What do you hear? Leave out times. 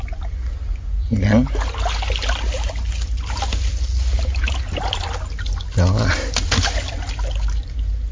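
A squirrel in a wire cage trap biting at the trap, a scatter of small clicks.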